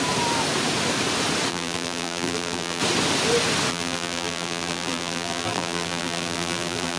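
Steady, even outdoor hiss with no clear source, broken by a few faint short squeaks and one sharp click about five and a half seconds in.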